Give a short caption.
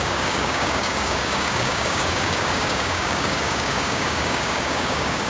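Steady rain falling and pattering on surfaces, an even hiss.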